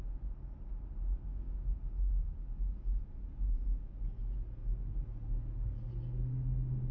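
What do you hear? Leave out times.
Steady low rumble of a car being driven, heard from inside the cabin: road and engine noise with no other distinct events.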